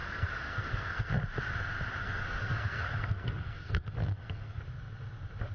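Wind rushing over an action camera's microphone under an open parachute canopy: a steady low rumble with a hiss above it, and a few short knocks in the middle.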